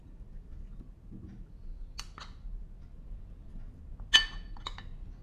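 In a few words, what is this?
spoon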